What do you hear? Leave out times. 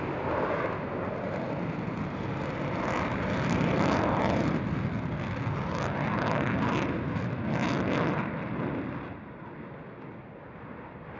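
F-22 Raptor's twin F119 afterburning turbofan engines.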